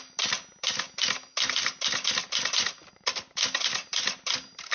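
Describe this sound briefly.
Typewriter keys clacking in fast runs of strokes.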